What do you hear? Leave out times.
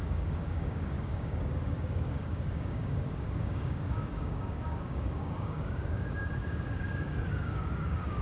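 Outdoor background with a steady low rumble.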